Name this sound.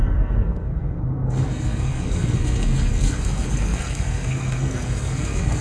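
water tap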